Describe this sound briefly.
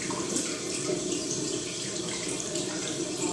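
Steady sound of running water, even and unbroken, with faint scattered ticks.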